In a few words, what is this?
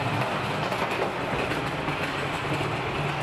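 subway train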